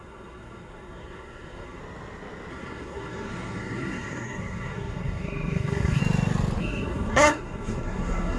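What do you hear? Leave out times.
A motorbike passes close by.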